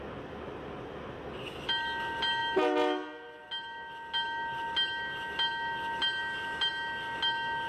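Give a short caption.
Alco C-424 diesel locomotive's V16 engine running steadily at idle.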